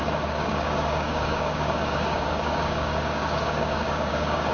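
Steady, loud mechanical drone of a running motor, with a constant low hum and no change in pitch or level.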